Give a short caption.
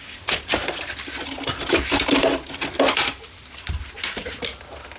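Metal parts and hand tools clicking, clinking and knocking as the Riga 12's front-end parts are handled and fitted.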